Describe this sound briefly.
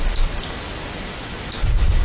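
Computer mouse buttons clicking, about twenty short, sharp clicks at irregular spacing. Four stretches of low rumbling bumps come and go between them and are the loudest parts.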